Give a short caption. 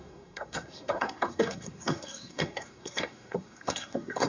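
Irregular clicks and scrapes of a screwdriver turning out the Phillips head screws that hold a boat steering helm's bezel to the dash.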